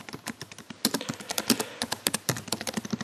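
A rapid, irregular run of light clicks, several per second, thickest through the middle of the stretch and thinning out near the end.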